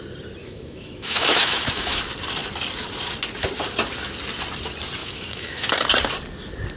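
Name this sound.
dry grass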